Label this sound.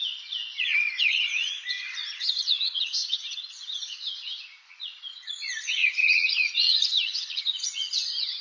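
songbird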